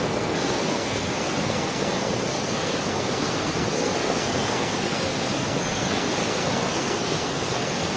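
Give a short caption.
The flooded Kifisos river, a muddy torrent in spate after heavy rain, rushing in a steady, loud, even wash of water noise.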